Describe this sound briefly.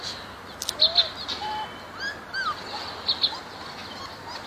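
Young puppies whining and squeaking: many short high squeaks and a few short rising-and-falling whines, scattered irregularly throughout.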